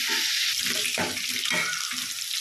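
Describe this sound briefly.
Shallots sizzling in hot oil in a nonstick kadai, with a steady hiss, while a steel ladle stirs them, scraping and tapping against the pan again and again.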